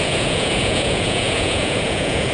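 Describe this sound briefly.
Creek water rushing steadily.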